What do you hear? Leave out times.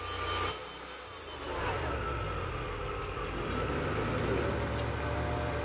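Wood-Mizer portable bandsaw mill's engine running steadily while the saw head travels along the log.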